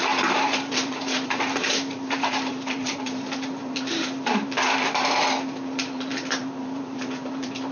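Paper and cardboard being handled during puppet crafting with markers: scattered rustles and small clicks, in a few clusters, over a steady low hum.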